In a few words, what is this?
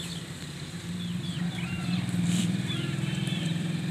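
birds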